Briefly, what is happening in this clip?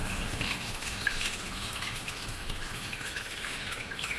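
Battered chicken pieces deep-frying in a pot of hot sunflower oil.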